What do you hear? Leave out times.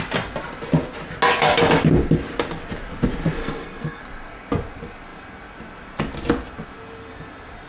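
Metal tin of an Upper Deck The Cup hockey box being handled and opened.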